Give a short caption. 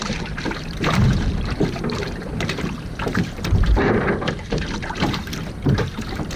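Water splashing and dripping off a cast net as it is hauled in and shaken out over a jon boat.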